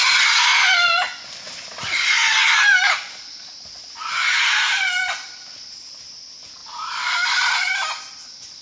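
Wild rooster crowing five times in quick succession, each crow lasting just over a second and ending in a bent, falling note, over a steady high insect drone.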